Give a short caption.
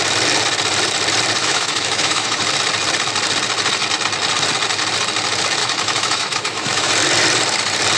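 Electric sewing machine running fast, stitching embroidery through fabric held in a hoop.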